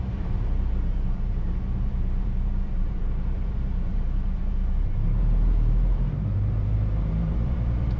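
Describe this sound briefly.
Straight-piped Cummins diesel of a Peterbilt 379 semi, heard from inside the cab, pulling away at low speed.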